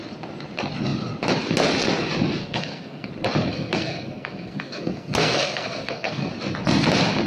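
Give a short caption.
Fireworks going off.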